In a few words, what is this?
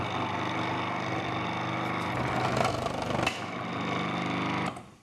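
food processor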